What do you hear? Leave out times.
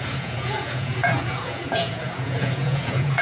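Wooden spoon stirring tripe stew in a stainless steel pot, knocking against the pot several times at irregular intervals, each knock with a short metallic ring.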